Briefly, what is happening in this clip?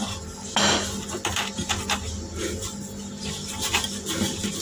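Hands kneading a stiff dough in a glass mixing bowl, the bowl knocking and clinking as it is worked.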